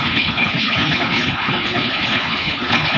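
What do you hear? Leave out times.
Passenger train running, heard from on board: a steady rumble and rattle of wheels on rail.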